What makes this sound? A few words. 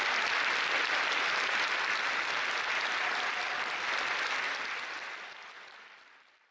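applause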